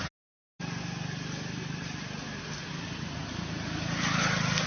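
Steady low engine hum that cuts out for about half a second near the start and swells louder about four seconds in.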